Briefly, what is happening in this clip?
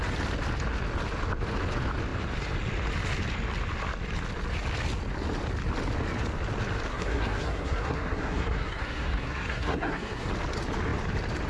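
Wind buffeting the camera microphone of a moving mountain bike, mixed with the rolling noise of tyres on a dirt singletrack and occasional clicks and knocks from the bike.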